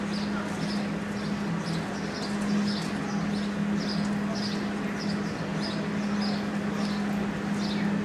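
Steady background of a large indoor arena: a constant low hum under a continuous rush of noise, with short high chirps repeating about twice a second.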